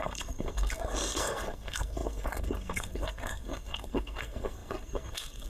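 Close-miked chewing of braised beef with tendon and fat: a quick run of short wet clicks and smacks from the mouth, with a longer noisy stretch about a second in.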